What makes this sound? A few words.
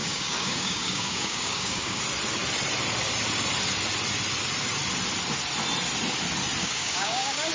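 pressure washer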